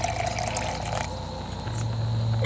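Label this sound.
pouring water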